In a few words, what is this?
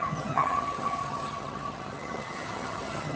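animal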